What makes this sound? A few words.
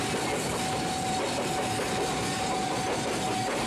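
freight train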